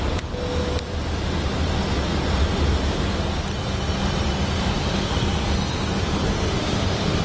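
Steady flight-deck noise of an Airbus A319-112 in flight: a loud, even rush of air over the cockpit with a low drone underneath. Two brief clicks about half a second in.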